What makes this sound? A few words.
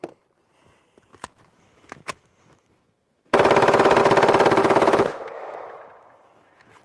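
machine pistol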